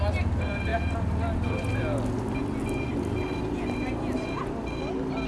Soundscapes > Urban
crossroad bips in Sophia
Croassroad in Sophia, Bulgaria. Crossroad in Sophia focus on the bip sound for pedestrians. Cars are passing bye next to us, traffic.
voices, people, field-recording, ambience, cars, traffic, city, crossroad, pedestrians, Sophia, ambiance, Bulgaria, bip, street